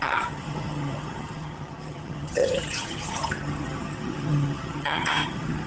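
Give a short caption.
Warm water poured from a drinking glass into a glass mixing bowl, with a few light knocks of glass.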